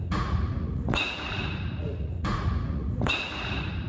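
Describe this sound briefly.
A baseball bat striking pitched balls in a batting cage.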